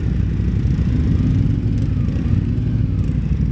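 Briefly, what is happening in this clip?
CFMOTO 450MT adventure motorcycle's parallel-twin engine running steadily under way, its pitch rising and falling a few times with the throttle.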